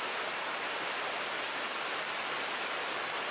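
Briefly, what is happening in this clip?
Steady rushing of a mountain river's white-water rapids, running high and fast after heavy rain.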